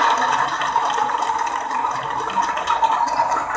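Steady, hiss-like badminton arena noise, mostly crowd, heard during a rally, with a brief squeak near the start.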